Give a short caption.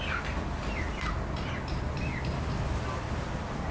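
Small birds chirping outdoors: many short, falling chirps scattered throughout, over a steady low background rumble.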